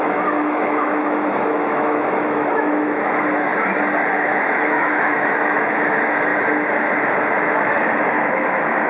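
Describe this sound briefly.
Kobe Municipal Subway 5000-series linear-motor train pulling away from an underground platform.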